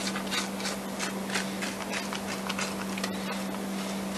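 Fork scraping the cooked strands of a baked spaghetti squash out of its shell: a quick, irregular series of faint scrapes, a few a second, over a faint steady hum.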